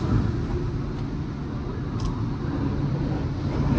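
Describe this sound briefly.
Automatic tunnel car wash heard from inside the car's cabin: water spray hitting the windshield and body over a steady low rumble of the wash machinery.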